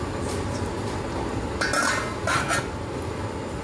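Two ringing clinks of metal and glass, about two seconds in and again half a second later, as a steel-rimmed glass lid is set on a stainless steel couscoussier. Under them runs a steady low rumble from the pot steaming below.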